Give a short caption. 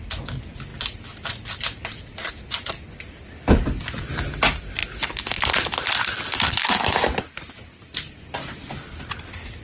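Trading cards being handled, with scattered light taps and slides.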